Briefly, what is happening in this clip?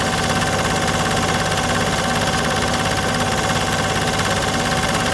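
Super 8 film projector running.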